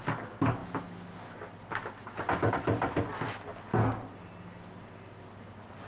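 Steam iron bumping and knocking on a padded pressing mat as a fabric seam is pressed, then set down on its heel with a louder single clunk about three and a half seconds in.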